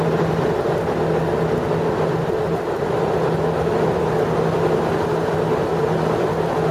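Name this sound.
engine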